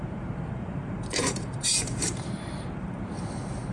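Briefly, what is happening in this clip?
Plastic model-kit sprue being handled on a cutting mat.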